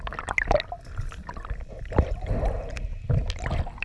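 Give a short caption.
Underwater sound picked up by a spearfisher's camera: irregular gurgling and rushing of water, with many short knocks and rubs from his gloved hands and gear as he works a line and its metal clip.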